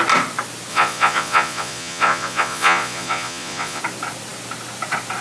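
Small metal ball of a Perplexus Epic maze rolling and knocking along the plastic track inside the clear sphere as it is tilted: a string of light, irregular clicks, a few louder than the rest, thinning out over the last couple of seconds.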